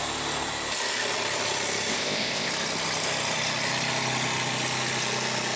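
Ryobi CJ-250 jigsaw running steadily as it saws through 4 mm plywood, pulled along a guide rail by a weight. The tone shifts about half a second in. The weight drives the feed too fast, which the maker blames for the very ragged cut edge.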